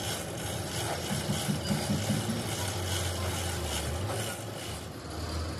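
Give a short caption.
Manual chain hoist being hauled hand over hand: the steel hand chain rattles and scrapes through the block.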